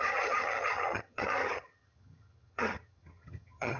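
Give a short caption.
Metal ladle scraping and stirring in a metal wok, a series of short scrapes with brief pauses between them, as a soy-and-sugar sauce simmers down to thicken.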